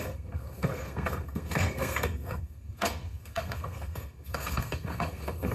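Someone rummaging through belongings: rustling of a bag and clothes, scattered clicks and knocks, and a white plastic storage drawer being pulled open. A sharp knock comes right at the start and another about two and a half seconds in.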